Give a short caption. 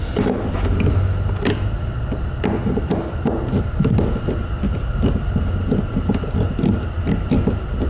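Socket ratchet clicking in short, irregular runs as a tight 10 mm door-panel bolt is worked loose.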